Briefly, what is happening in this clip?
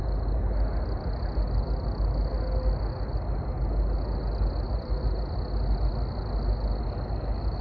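Steady outdoor night background: a low rumble with a constant, thin high-pitched drone above it. No single event stands out.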